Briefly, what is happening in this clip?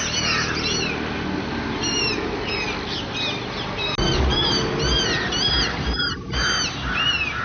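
Several birds calling in agitation: a dense, overlapping stream of short, repeated chirping and squawking notes, the calls of crows and babblers mobbing an Asian koel.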